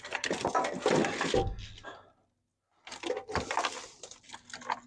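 Metal clinks, scrapes and rattles of a wrench working a ground-wire nut loose in a truck's engine bay, in two bouts with a short pause of about a second between them.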